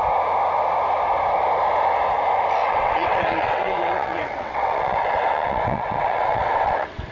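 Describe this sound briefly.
Loud, narrow-band hiss from a 2 m FM receiver tuned to an amateur satellite's downlink.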